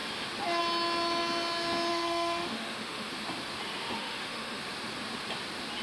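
Train horn sounding once for about two seconds, starting about half a second in, as a steady multi-note chord. Underneath it is the steady rush of heavy rain and passenger coaches rolling past.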